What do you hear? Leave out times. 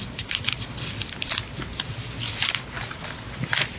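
Origami paper being folded and creased by hand.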